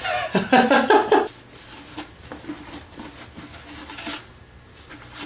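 A person's voice briefly, then a towel wiping the inside of a glass water-filter pitcher: faint rubbing with small knocks of glass.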